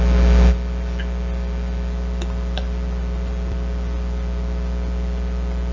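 Steady electrical mains hum with a faint hiss from the recording setup. A louder hiss rises over the first moment and cuts off suddenly under a second in, and there are a couple of faint ticks.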